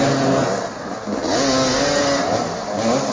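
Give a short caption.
Several motoball motorcycles revving hard at close range as the riders scramble for the ball, with overlapping engine notes rising and falling.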